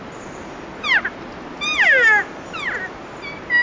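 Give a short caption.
Elk cow calls: a series of about six short, high mews, each sliding steeply down in pitch, some with a wavering start.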